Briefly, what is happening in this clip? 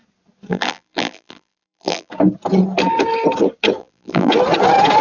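Pfaff embroidery machine beginning to stitch out the first colour of a design in the hoop: scattered short clatters.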